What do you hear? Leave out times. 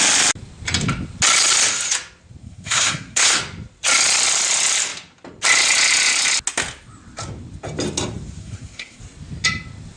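Impact wrench hammering in five bursts.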